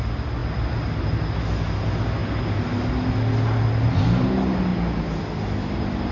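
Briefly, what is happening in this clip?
Steady low mechanical rumble of bakery machinery, with indistinct voices mixed in and a few faint clicks.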